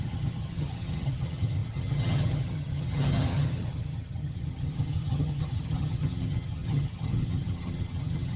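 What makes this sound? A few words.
car engine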